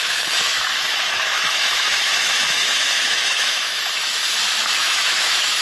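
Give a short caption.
Whole tilapia deep-frying in a large amount of hot oil.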